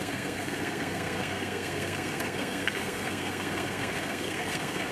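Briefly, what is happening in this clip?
Kubota combine harvester running steadily while cutting rice: a constant diesel engine hum mixed with the noise of its cutting and threshing machinery.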